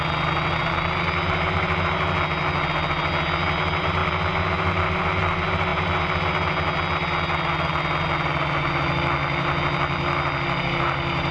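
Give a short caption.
Electric motors and propellers of a Quanum Venture FPV multirotor running steadily in cruising flight, heard from the onboard camera as a constant hum with several held high tones over an even rushing noise.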